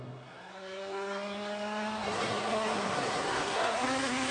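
Big-turbo Ford FG Falcon XR6 Turbo ute with a built 1300 hp Barra straight-six, accelerating hard toward and past. The engine note climbs steadily in pitch and grows louder as the car closes in, reaching its loudest as it passes near the end.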